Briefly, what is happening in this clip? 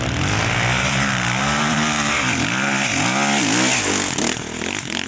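Motocross motorcycle engine revving, its pitch rising and falling again and again as it rides the track.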